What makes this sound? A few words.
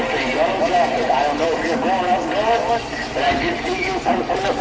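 CB radio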